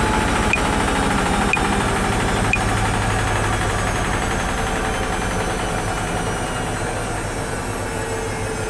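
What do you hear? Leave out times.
Top-loading washing machine running steadily, its whine slowly falling in pitch and getting quieter.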